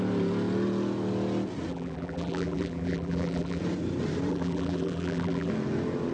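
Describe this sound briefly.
V8 off-road race buggies on open headers running hard on a dirt track, the engines revving up and falling back again and again as they accelerate and lift.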